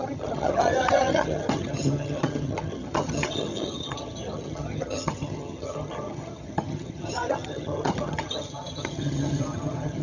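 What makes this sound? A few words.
volleyball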